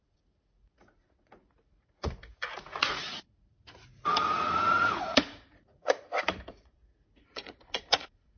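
Brother CS7205 sewing machine's motor spinning the bobbin winder: about a second of steady, high whine that drops in pitch as the motor stops. Sharp plastic clicks follow as the bobbin is handled and dropped into the bobbin case.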